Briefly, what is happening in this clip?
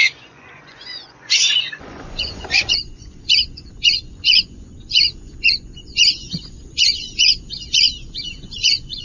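Fulvous whistling ducks calling with repeated squeaky whistles.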